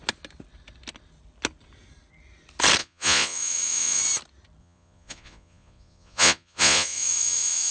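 Snap-on cordless impact wrench undoing the two connecting-rod cap bolts on number four. Twice comes a short burst of hammering, then a steady high whine as the freed bolt spins out, each lasting about a second and a half.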